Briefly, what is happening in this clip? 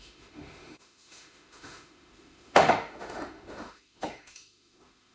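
White PVC drain pipe and fittings being handled on a laminate floor: faint rustling.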